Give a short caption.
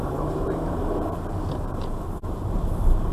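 A car driving slowly, heard from inside the cabin.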